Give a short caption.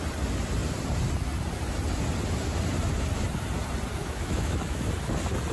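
A large waterfall's steady rush of falling and churning water, with wind buffeting the microphone in a deep rumble.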